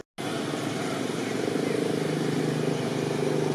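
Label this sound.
traffic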